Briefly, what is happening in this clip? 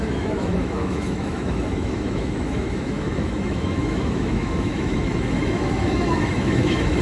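GWR Hitachi Intercity Express Train (Class 80x) moving alongside the platform. Its wheel-and-rail rumble grows steadily louder, with steady electric whines and one whine that slowly rises in pitch.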